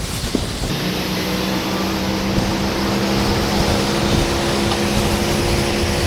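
Car driving on a city street: steady road and wind rumble with hiss, joined about a second in by a steady engine hum.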